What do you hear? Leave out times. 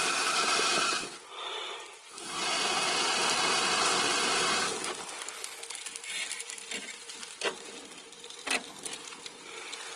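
Air blown through a Bargo telescoping blow poker into the firebox of a wood stove, fanning newly lit kindling.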